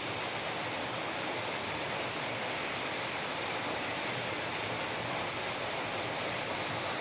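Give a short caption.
Hailstorm: hailstones pelting a wet paved courtyard in a loud, dense, unbroken hiss.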